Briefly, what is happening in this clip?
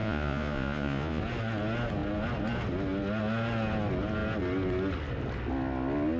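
Dirt bike engine being ridden hard off-road, its revs climbing and dropping again and again with throttle and gear changes.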